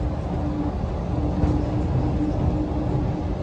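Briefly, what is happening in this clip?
DFW Skylink automated people-mover train running, heard from inside the car: a steady low rumble with a steady motor hum that drops in and out.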